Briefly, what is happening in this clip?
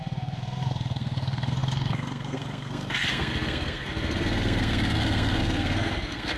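Motorcycle engine running while riding a rough off-road track, its note rising and falling with the throttle, with road and wind noise underneath.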